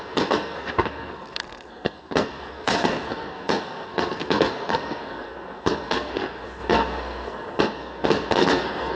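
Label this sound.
fireworks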